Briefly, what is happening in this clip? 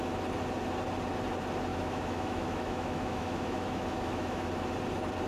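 Steady machine hum from the C-RAM gun mount, not firing.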